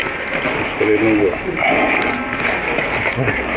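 A short, low voice sound from a man about half a second in, with a few soft knocks and handling noise, over a steady hiss.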